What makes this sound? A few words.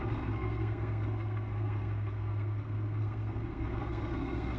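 ATV engine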